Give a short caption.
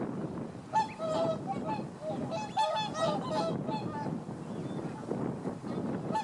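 Flock of whooper swans calling, with many short honking calls overlapping. A low background rush lies under them for the first two-thirds.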